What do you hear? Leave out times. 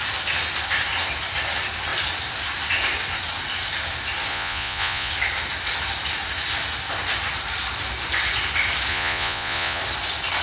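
Flour-coated chicken pieces frying in hot oil in a pot: a steady sizzle with a few small pops.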